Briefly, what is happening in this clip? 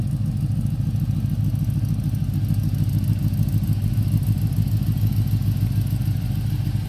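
6.0-litre GM Vortec V8 with a Brian Tooley Racing Stage 3 truck cam, headers and MagnaFlow exhaust, idling steadily with an even, pulsing exhaust note.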